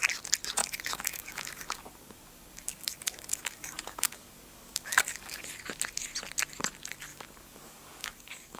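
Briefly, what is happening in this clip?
Cat eating soft cake, close to the microphone.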